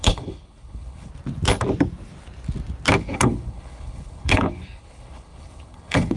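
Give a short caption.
Hammer driving a long nail into a wooden timber.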